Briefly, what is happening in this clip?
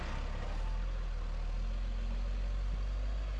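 Caterpillar 120H motor grader's diesel engine running steadily while working.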